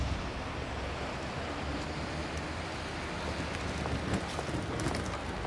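Steady outdoor city street ambience, a noisy hiss of traffic with a few faint clicks. It opens on the tail of a loud whoosh that fades within the first half second.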